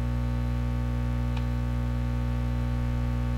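Steady low electrical hum on the recording, with one faint click about one and a half seconds in.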